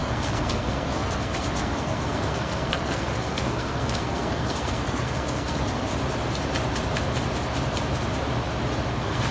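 Wet plaster being brushed and smoothed by hand onto a cloth-draped sculpture: faint scratchy dabs and ticks over a steady low hum.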